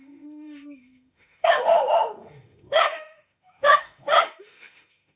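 A dog whining in one long held note, then barking about five times over the next few seconds.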